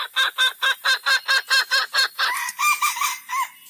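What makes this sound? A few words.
junglefowl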